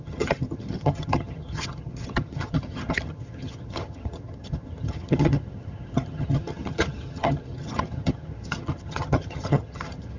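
Plastic bench scraper cutting soft dough into pieces on a wooden tabletop: faint, irregular taps and clicks as the scraper edge meets the wood, with soft handling sounds of the dough pieces.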